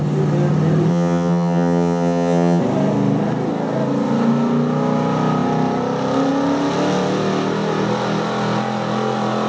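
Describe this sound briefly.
Gas-engined 1970s Dodge pickup pulling a weight-transfer sled, its engine held at high revs under heavy load, the pitch wavering as the tyres hook and slip.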